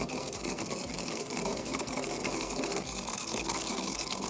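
Marble pestle grinding toasted glutinous rice in a marble mortar: a steady, rapid gritty scraping and crunching of grains against stone.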